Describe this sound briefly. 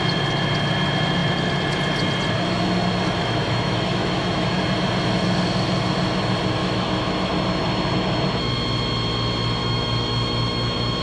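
Metal lathe running steadily while turning a steel shaft, a hum with several held whining tones.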